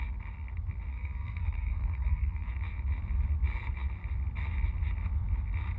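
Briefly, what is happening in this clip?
Airflow rushing over a GoPro camera mounted on top of a model sailplane in flight.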